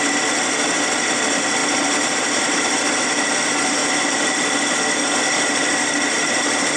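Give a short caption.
Metal lathe running steadily with its chuck spinning, a constant mechanical hum and whine from the headstock.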